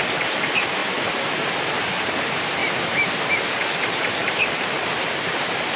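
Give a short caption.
Steady rain falling on garden foliage.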